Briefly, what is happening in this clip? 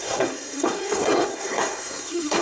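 Steel spoon stirring and scraping a thick banana, grated coconut and peanut mixture in ghee in a steel pan over a gas flame, with repeated clicks of the spoon against the metal and a frying sizzle underneath.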